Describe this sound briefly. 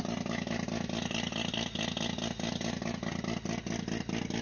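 Turbocharged 13B half-bridgeport Mazda rotary engine idling on its first start-up on a new Fitech EFI setup.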